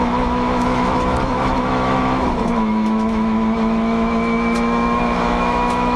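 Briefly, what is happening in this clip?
Rally car engine at full stage pace, heard inside the roll-caged cabin.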